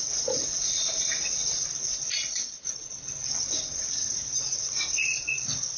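Steady high-pitched insect chirring, with two sharp metallic clinks about two seconds in as steel milk pots are handled.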